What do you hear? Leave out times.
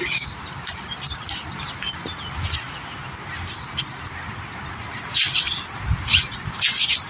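Small birds chirping, one repeating a thin high note again and again.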